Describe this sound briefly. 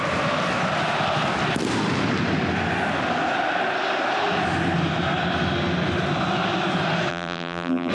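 Football stadium crowd making steady noise.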